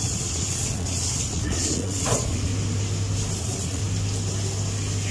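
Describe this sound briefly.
Wooden spoon stirring and scraping thick lentil soup against the sides and bottom of a stainless steel pot.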